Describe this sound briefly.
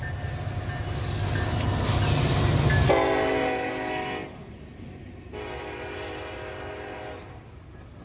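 Norfolk Southern freight train passing.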